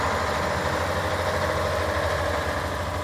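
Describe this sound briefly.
Diesel engine of a 1997 Scania 8x4 hydrovac truck running as the truck drives and manoeuvres.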